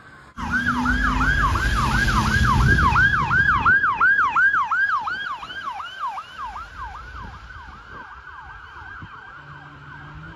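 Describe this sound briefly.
Police car sirens.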